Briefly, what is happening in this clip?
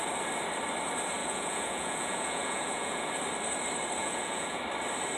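Cabin noise of a light aircraft on final approach: the engine and propeller drone steadily, mixed with rushing airflow, heard from inside the cockpit.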